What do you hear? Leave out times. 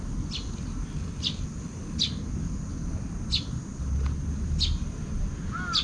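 Birds calling: bursts of quick, repeated arched chirps.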